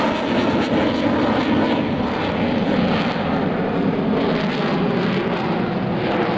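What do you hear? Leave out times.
F-16 Fighting Falcon fighter jet flying its display overhead: continuous loud jet engine noise. Its tone slowly sweeps down and back up as the jet passes.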